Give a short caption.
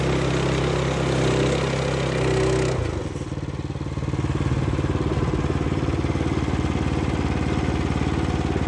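Woodland Mills HM122 band sawmill at work: its gas engine running steadily under load while the band blade cuts through black walnut.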